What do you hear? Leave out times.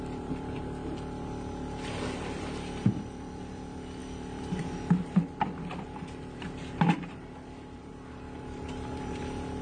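Small motorcycle engine idling steadily, with a few short knocks and clatters from the metal carrier rack being handled.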